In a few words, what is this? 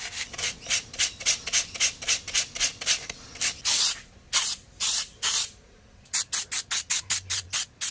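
sanding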